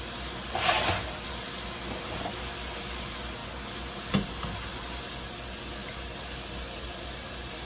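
Hot oil sizzling steadily in a wok as samosas deep-fry. A brief louder burst comes about a second in, and a sharp knock a little past four seconds.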